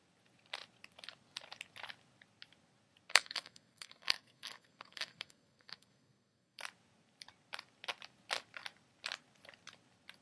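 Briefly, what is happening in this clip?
A 3x3 Rubik's cube being turned fast by hand.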